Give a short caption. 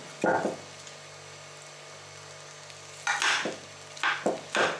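Metal serving utensils cutting and lifting a baked potato gratin in a ceramic baking dish.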